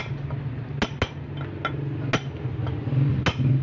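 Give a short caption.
Hammer blows on a metal drift rod driving a ball bearing into an aluminium motorcycle crankcase of a Yamaha DT125 two-stroke engine, tapping around the race so it goes in evenly until fully seated.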